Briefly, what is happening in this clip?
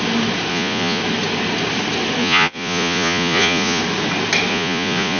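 Ingredients frying and sizzling in ghee in a small pan, stirred with a wooden spatula. A few sharp clacks of the spatula against the pan.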